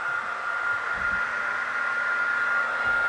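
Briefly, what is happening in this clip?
AEG HT 5684 2200 W hair dryer blowing unheated cold air: a steady rush of air with a steady high whine from the fan motor. A few short low thumps sound through it.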